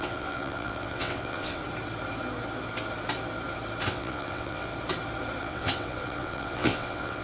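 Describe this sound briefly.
A steady hum with several held tones throughout.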